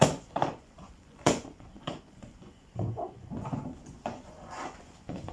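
Plastic latches of a Specna Arms hard rifle case being flipped open, a few sharp clicks and snaps in the first two seconds, followed by softer knocks and rubbing as the plastic lid is handled and lifted.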